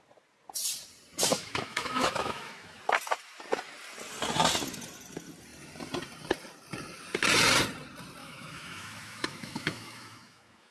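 Bicycle riding along a city road: tyres rolling and the bike rattling, with sharp knocks over bumps and rushes of noise. It starts about half a second in and dies away near the end.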